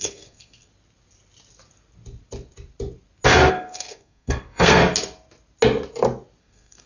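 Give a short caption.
Chef's knife cutting up a raw whole chicken on a plastic cutting board.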